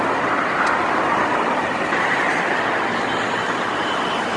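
Steady road traffic noise, with cars and larger vehicles passing on a city street.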